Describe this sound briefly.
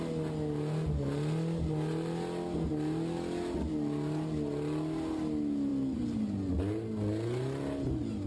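An off-road 4x4's engine, heard from the open roll-caged cab, revving up and down over and over as the vehicle works its way over rough trail and up a slope, with a few steadier stretches between the revs.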